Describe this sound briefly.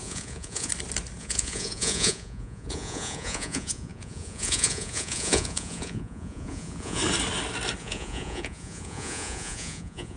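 Plastic parts of a 1/48 scale model aircraft kit being handled.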